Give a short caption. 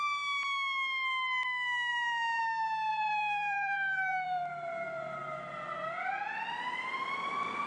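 Fire rescue truck sirens wailing.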